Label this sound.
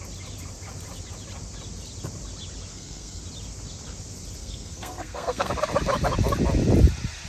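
goose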